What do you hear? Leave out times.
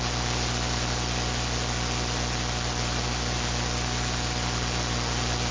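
Steady electrical hiss with a low mains hum and a thin high whine: background noise of the recording setup, with no other sound.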